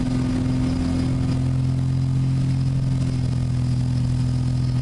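A motorboat engine running at a steady speed close by, a loud, even, low drone that does not change pitch.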